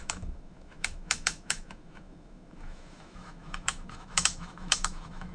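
Depth-of-cut dial on a Bosch GHO 18V cordless planer clicking through its detent steps as it is turned, in quick runs of a few clicks with short pauses between.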